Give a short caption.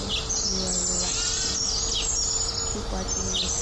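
Birdsong: several birds chirping and trilling in quick repeated phrases, over a faint steady background of ambient noise.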